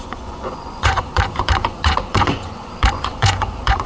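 Computer keyboard being typed on: a string of quick, uneven key clicks that starts about a second in.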